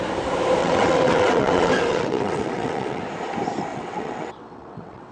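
Class 66 diesel freight locomotive passing close at speed, its engine note and running noise at their loudest a second or two in. The sound cuts off suddenly about four and a half seconds in, leaving a quiet background.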